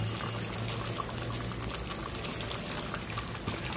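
Spicy fish curry simmering in a pan, a steady bubbling made of many small pops, over a low steady hum.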